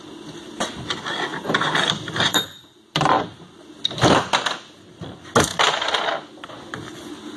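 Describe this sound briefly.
Irregular metallic clinks, taps and knocks of hand tools and mounting hardware as a snowmobile's factory front shock is unbolted and worked out of the skid frame.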